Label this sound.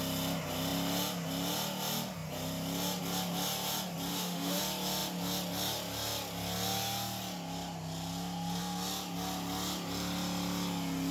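truck engine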